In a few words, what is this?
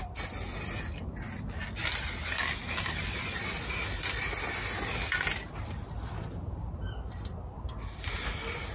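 spray can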